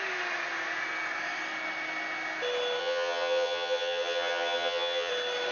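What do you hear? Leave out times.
Revlon One Step hair dryer brush running.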